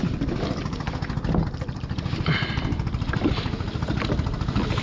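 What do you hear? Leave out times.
Steady low rumble of wind on the microphone and water lapping against a plastic kayak hull, with scattered clicks and knocks of hands, line and flapping fish on the hull.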